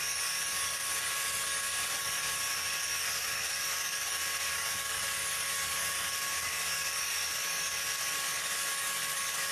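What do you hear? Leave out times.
CNC spindle and handheld rotary tool running together with a steady high whine while the spindle grinds the tip of a V-bit held in the rotary tool.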